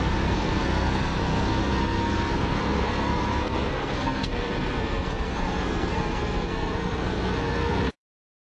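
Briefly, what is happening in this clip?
SODI GT5R rental kart's 270 cc, 9 hp single-cylinder four-stroke engine running hard, heard onboard at racing speed, its note wavering slightly up and down with the throttle.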